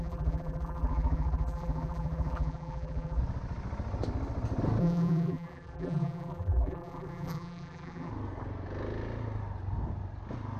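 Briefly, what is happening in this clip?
Single-cylinder dirt bike engine revving up and down as the bike is ridden over a trail, with a few sharp knocks along the way.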